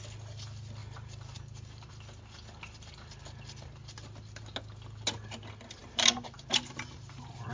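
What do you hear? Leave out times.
Ratcheting wrench clicking faintly as the last water pump bolt is worked loose.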